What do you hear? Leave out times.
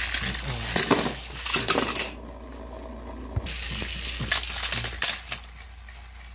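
Battery-powered Thomas & Friends toy train engines running on plastic track: a steady whirring rattle, with a few sharp clacks.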